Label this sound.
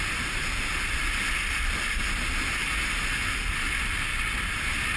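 skis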